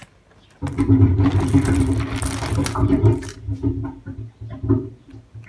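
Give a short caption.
Whole coffee beans poured from a paper bag into the bean hopper of a De'Longhi bean-to-cup espresso machine.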